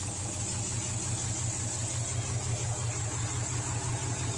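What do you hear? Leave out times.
International Harvester 345 V8 idling steadily, running smoothly with a newly replaced push rod, through an exhaust the owner calls terrible.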